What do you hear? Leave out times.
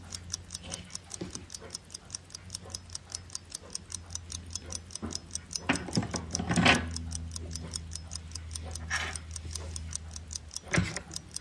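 Pocket watch movement ticking rapidly and evenly, with a few louder knocks as it is handled.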